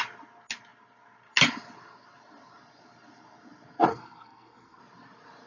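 A handheld butane torch being clicked to light: several sharp clicks and pops, the loudest about one and a half seconds in and another about four seconds in, with a faint steady hiss of flame between them.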